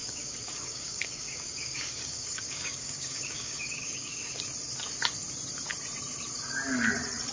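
Steady high-pitched chorus of insects, like crickets, with a few faint footsteps on dry grass.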